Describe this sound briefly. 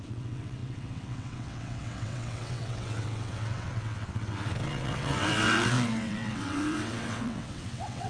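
Dirt bike and ATV engines running.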